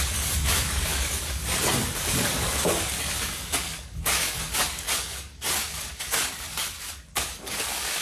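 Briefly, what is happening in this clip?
Kitchen handling noises.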